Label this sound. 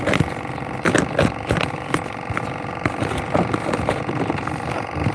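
knocks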